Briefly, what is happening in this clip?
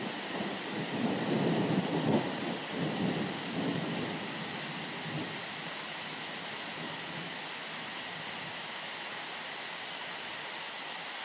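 Steady rain falling.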